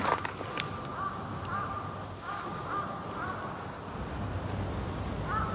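A crow calling: a string of short caws at a steady pitch, about six in all, with a pause around four seconds in. A couple of sharp clicks come within the first second.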